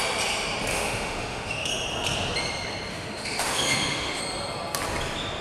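Badminton players' shoes squeaking on a wooden sports-hall floor during a doubles rally, with a few sharp racket hits on the shuttlecock.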